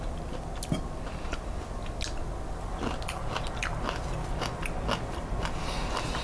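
A person chewing a mouthful of food close to a lapel microphone, with many small clicks from the mouth.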